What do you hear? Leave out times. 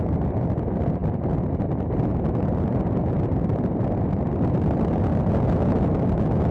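Loud, steady rush of airflow buffeting the microphone of a camera mounted on a hang glider's wing in flight, a low rumble with no breaks.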